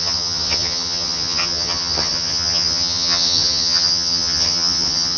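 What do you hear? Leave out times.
Loud, steady high-pitched drone of a forest insect chorus, with faint footsteps on a dirt trail.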